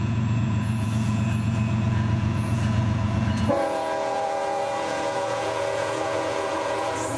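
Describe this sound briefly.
CSX diesel locomotive leading a coal train, its engine rumbling as it approaches, sounding two long blasts on its multi-note air horn.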